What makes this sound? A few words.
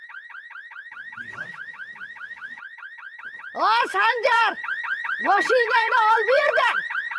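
car alarm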